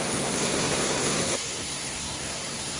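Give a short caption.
Steady rush of a mountain stream running over rocks.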